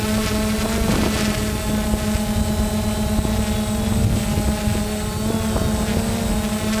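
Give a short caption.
DJI Phantom FC40 quadcopter's four electric motors and propellers running in flight, heard from on board as a steady buzzing hum of nearly constant pitch over a low rumble.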